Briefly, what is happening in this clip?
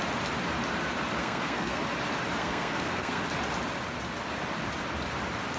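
Heavy rain falling steadily on leafy plants and bare soil: an even hiss with faint scattered ticks of single drops.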